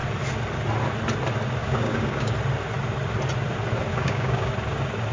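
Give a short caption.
Steady low mechanical hum, with a few faint light clicks scattered through it.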